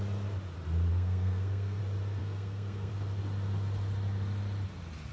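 Motor grader's diesel engine running at work, a steady low drone that gets louder about half a second in and eases off near the end.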